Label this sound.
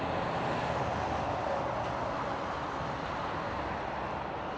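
jet engine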